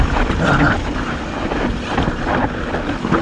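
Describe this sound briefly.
Mountain bike descending a dry, loose dirt trail.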